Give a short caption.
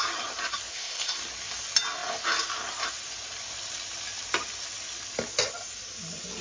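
Potato wedges sizzling in hot oil in a cast-iron wok, with a steel ladle scraping and clinking against the pan as they are stirred.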